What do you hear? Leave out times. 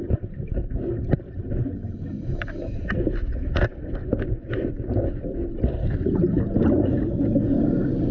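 Underwater sound of a scuba diver's breathing regulator.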